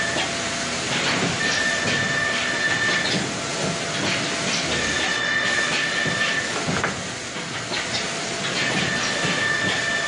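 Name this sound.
factory machine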